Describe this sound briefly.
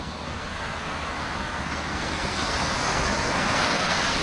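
Ocean surf breaking and washing up a sand beach, with wind buffeting the microphone.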